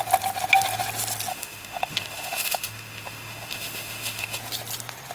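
Light rustling and scattered small clicks of a loose stone being handled over wet leaf litter, with one sharp click about half a second in.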